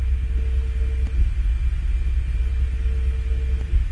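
Steady low background rumble with a faint, thin hum above it.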